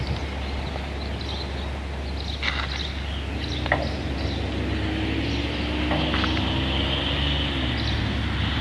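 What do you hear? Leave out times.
Open-air ambience.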